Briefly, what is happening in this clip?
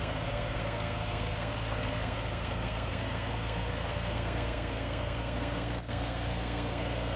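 Belt-driven wheat thresher running steadily during threshing, a continuous mechanical drone with a constant low hum.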